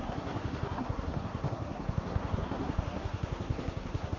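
Engine running steadily with a fast, even low chugging pulse, over water gushing from a tubewell pipe into a brick tank and splashing.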